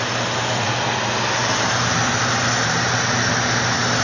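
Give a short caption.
Electric fans running steadily: an even whir of moving air over a low, constant motor hum.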